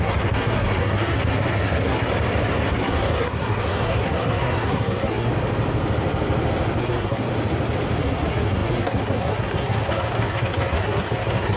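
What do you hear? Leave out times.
A healthy Honda Vario 150 scooter's single-cylinder four-stroke engine, heard at the exhaust, idles steadily.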